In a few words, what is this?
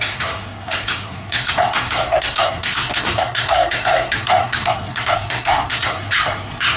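dog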